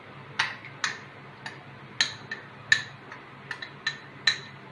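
Steel spoon clinking and scraping against a glass mixing bowl as thick ground-chicken paste is scraped off it: about ten sharp, irregular clinks, each with a short ring.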